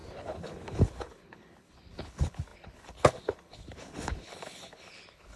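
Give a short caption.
Scattered clicks and knocks of handling.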